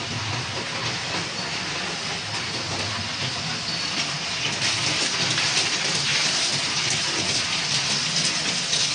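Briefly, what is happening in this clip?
Water running from a hose and splashing as copper lightning-arrester parts are dipped and rinsed in workshop tanks, over a steady low rumble.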